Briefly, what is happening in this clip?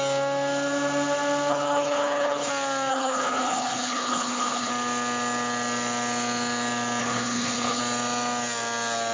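An electric jigsaw cutting a wooden board in two short spells with a pause between.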